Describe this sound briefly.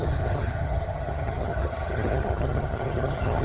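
Canadian National SD70M-2 8932, with a C44-9W trailing, passing close by with its diesel engines running with a low rumble.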